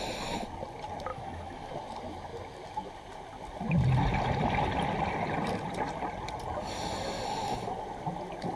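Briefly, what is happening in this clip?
Muffled underwater sound through a dive camera housing, with a scuba regulator breathing.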